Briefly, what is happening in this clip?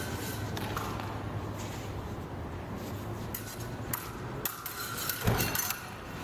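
Rapier and dagger blades meeting in sparring.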